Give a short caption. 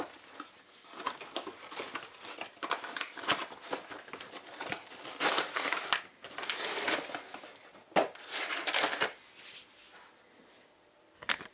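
Cardboard box and clear plastic blister tray being handled during unpacking.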